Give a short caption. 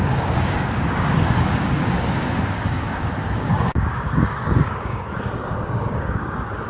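Motorway traffic: a steady rush of tyres and engines that swells and fades as vehicles pass.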